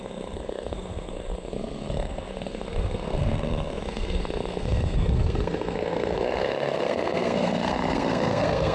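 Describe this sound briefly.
Propeller and motor of a large radio-controlled Hangar 9 Timber 110 plane flying overhead: its pitch wavers and fades as it moves away.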